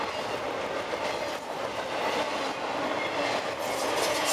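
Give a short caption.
Freight train's trailer-carrying flatcars rolling past on the rails, wheels clattering over the track.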